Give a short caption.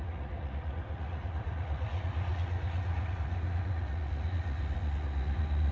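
A Norfolk Southern diesel freight train approaching.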